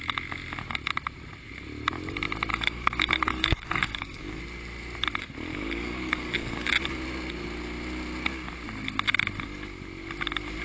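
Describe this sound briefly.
Motorcycle engine heard from on the bike while riding, its pitch climbing and dropping again and again as it accelerates and shifts gears. Wind rush on the microphone and frequent short knocks and rattles from the rough track run through it.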